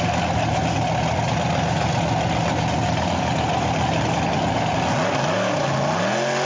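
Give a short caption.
Big mud-truck engines running steadily at a high idle.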